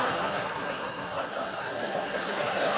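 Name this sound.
audience laughter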